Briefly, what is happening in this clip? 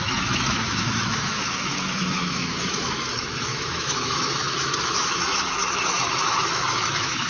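Small toy train set running around its track, a steady motor whir and wheel rumble.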